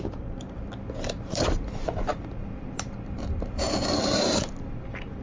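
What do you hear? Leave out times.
Box cutter slicing through the seal of a cardboard trading-card box.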